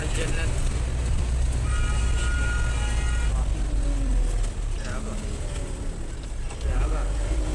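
A vehicle driving on a rough, unpaved road, heard from inside the cabin: a steady low engine and road rumble. About two seconds in, a steady horn sounds for about a second and a half.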